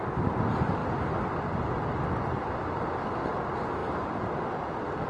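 Stanier Black Five steam locomotive approaching in the distance: a steady rumble with no clear exhaust beat, under an even hiss.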